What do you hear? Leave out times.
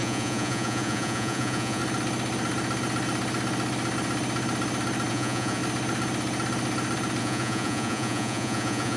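Candy front-loading washing machine on its 1600 rpm final spin, the drum turning at a steady high speed with an even, unchanging hum and drone.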